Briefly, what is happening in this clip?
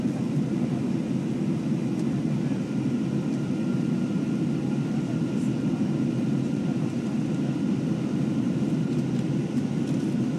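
Jet airliner cabin noise during the climb after take-off: the steady low rush of the engines and airflow heard from inside the cabin, with a faint high whine running through it.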